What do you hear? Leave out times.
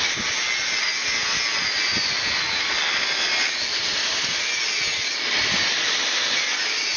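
Handheld angle grinder with a thin cut-off wheel cutting through the steel of a forged knife blank held in a vise: a harsh, high grinding noise with a wavering whine.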